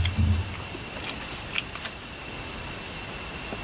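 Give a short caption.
A steady chorus of night insects trilling at a constant high pitch.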